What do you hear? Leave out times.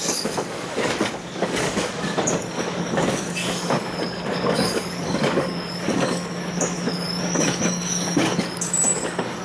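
Steel passenger coaches rolling past, their wheels clicking and clattering over the rail joints.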